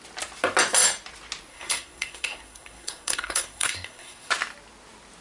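Irregular clicks and clatter of hand tools handled against a ski. A steel rule and a plastic scraper are laid down and moved, and a utility knife cuts through the climbing skin's tail. The loudest clatter comes about half a second in.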